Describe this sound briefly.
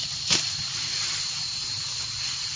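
A steady, high insect trill over outdoor ambience, with scattered short knocks and rustles.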